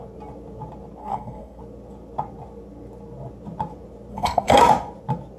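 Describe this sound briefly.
Steel food cans being handled and stacked, clanking against each other and a hard counter. Several sharp metallic knocks.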